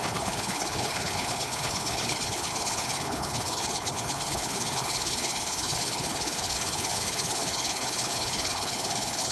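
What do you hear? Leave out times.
Wood lathe running while a gouge cuts a spinning spalted-wood bowl: a steady hissing, scraping cut over the machine's hum.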